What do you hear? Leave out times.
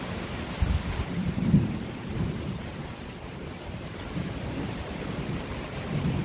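Steady hiss of rain, with low rumbles swelling and fading now and then.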